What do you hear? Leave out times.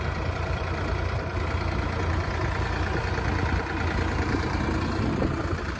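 Ford 3600 tractor's three-cylinder engine running steadily on the move at road speed.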